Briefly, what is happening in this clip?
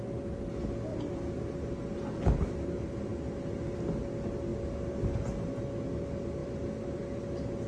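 Electric blower of an inflatable bounce house running with a steady hum.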